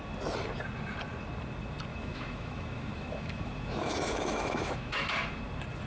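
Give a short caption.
Metal chopsticks clinking against a stainless-steel bowl and pot.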